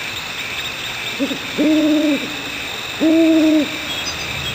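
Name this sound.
owl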